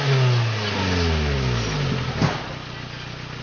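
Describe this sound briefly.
Suzuki Jimny's engine revving hard and easing off in long surges as it churns through deep mud.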